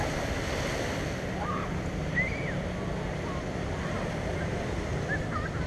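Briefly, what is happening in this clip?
Small waves washing onto a sandy beach: a steady wash of surf at an even level.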